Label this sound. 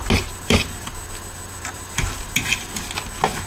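fork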